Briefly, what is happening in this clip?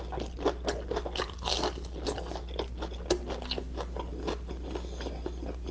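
Close-up crunching and chewing of crispy fried chicken wings, bites cracking the crust.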